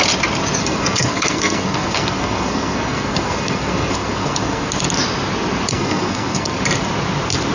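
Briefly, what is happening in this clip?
Scattered small metallic clicks and taps of tweezers and phone parts while an opened iPhone 5 is worked on: its metal shield and display assembly are being lifted off and set down.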